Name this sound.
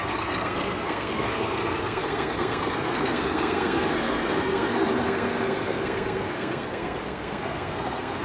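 tractor engine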